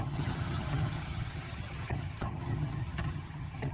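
Aerial firework shells launching and bursting, about five sharp bangs, with a low rumble between them.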